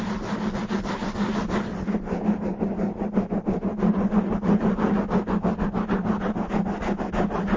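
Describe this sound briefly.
Fingernails scratching fast and roughly over a foam microphone windscreen: a dense, continuous scratching close on the mic.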